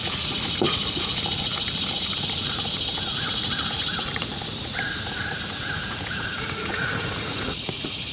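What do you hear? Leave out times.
Woodland ambience: a steady high insect drone with birds calling over it, and hot water poured from an enamel kettle into a glass pour-over coffee maker.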